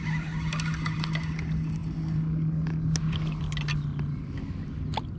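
Spinning reel and rod being handled to reel in and recast a slip-cork rig, with scattered light clicks and a sharper click about five seconds in. A steady low hum underneath stops about four seconds in.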